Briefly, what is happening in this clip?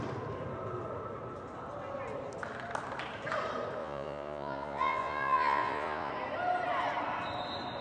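Youth soccer players and spectators shouting and calling out during play, with scattered sharp thuds of the ball being kicked.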